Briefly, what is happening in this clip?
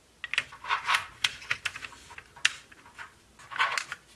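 Hollow plastic model lumber-load shell clicking and knocking against a plastic HO scale centerbeam flatcar as it is handled and fitted into the car, in four short spells of clicks and taps.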